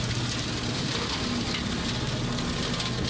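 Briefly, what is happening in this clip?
Kubota B2650 tractor's three-cylinder diesel running steadily, with the dense crackle of a rotary cutter (brush hog) shredding briars and undergrowth.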